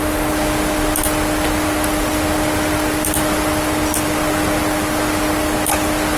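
Computer mouse clicking: two quick double clicks, then two single clicks, over a steady low hum.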